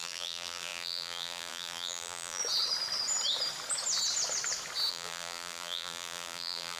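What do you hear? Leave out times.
Songbirds singing.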